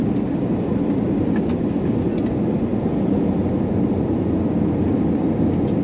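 Steady in-cabin noise of a Swiss Airbus A320neo descending to land, heard from a window seat beside the wing: an even low rush of airflow and its Pratt & Whitney PW1100G geared turbofan engines. A few faint clicks come through about one and a half seconds in and again near the end.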